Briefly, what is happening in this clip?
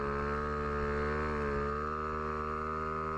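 Snow machine's engine driven through deep powder.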